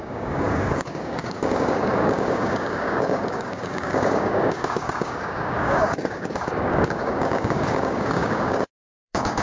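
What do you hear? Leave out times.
Blank gunfire from a battle reenactment.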